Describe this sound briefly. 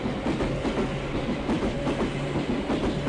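Level-crossing bell ringing in quick repeated dings as a yellow Seibu Railway electric commuter train approaches.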